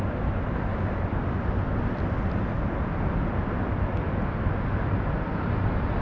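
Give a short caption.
Steady outdoor rumble and hiss, even and unchanging.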